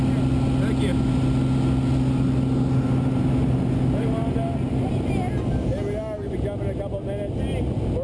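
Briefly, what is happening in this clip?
Propeller engine of a small high-wing plane droning steadily inside the cabin during the climb.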